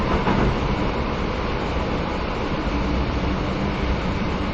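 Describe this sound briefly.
EN57 electric multiple unit running along the line, heard from inside the carriage: a steady, loud rumble of wheels on rails and running gear with a faint motor hum.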